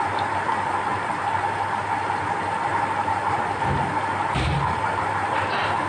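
Battered mango pakoras deep-frying in hot oil in a pan, a steady sizzle. A sharp knock comes a little past halfway, then a few lighter clicks near the end.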